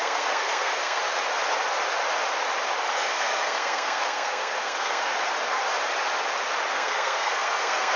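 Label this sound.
waves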